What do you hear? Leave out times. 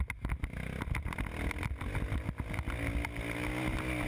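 Motocross bike's engine revving hard and easing off as the bike is ridden around a dirt track, its pitch climbing in repeated rises. Constant buffeting and jolts hit the bike-mounted microphone.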